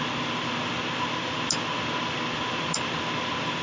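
Three sharp clicks of a computer mouse button, spaced about a second apart.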